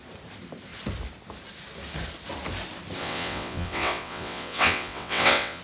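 Soft footsteps on wooden stairs with the rustle of a phone being handled, and two louder rustling bursts near the end.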